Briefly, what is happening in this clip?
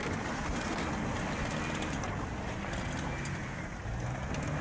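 A 4x4 van's engine revving up and down as it climbs through deep snow, with tyres crunching over snow and ice.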